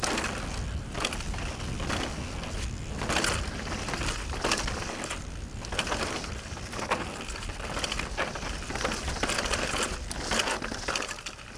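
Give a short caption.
Downhill mountain bike descending rough dirt and gravel trail, heard from a helmet camera: wind rushing over the microphone and tyres on loose ground, with constant rattling and sharp knocks from the bike over bumps.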